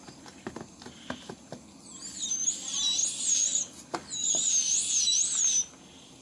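Sugar glider crabbing: a harsh, high, wavering buzz-chatter that starts about one and a half seconds in and stops sharply near the end, as a hand reaches toward the feeding gliders. This is the gliders' defensive alarm call. It is preceded by a few faint clicks.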